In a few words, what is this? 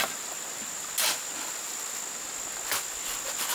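wood chopping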